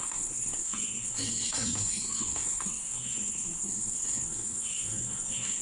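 Steady, high-pitched shrill drone of forest insects, the loudest sound throughout, with a few short high bird chirps. A handful of sharp, irregular taps stand out, loudest right at the start, as a woodpecker pecks at the tree trunk.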